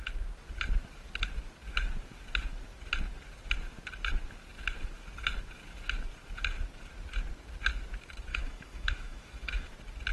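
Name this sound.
footsteps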